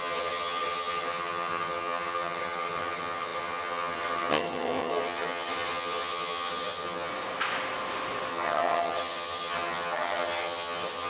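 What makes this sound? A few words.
forging hammer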